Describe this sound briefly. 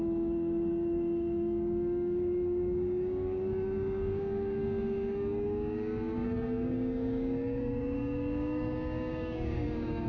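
Supersport motorcycle engine running hard on track, heard from on board with wind rush.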